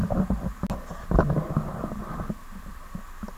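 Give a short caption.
Irregular knocks, thumps and footsteps over a steady low rumble, from people moving about and settling into the cabin of a small passenger pump boat.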